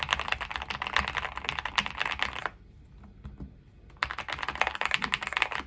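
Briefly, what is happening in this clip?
Typing on a VGN V87 Pro mechanical keyboard.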